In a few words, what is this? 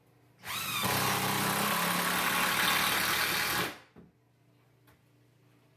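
impact driver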